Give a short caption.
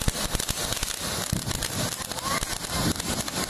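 Ground fountain firework spraying sparks: a steady hiss thick with rapid crackles.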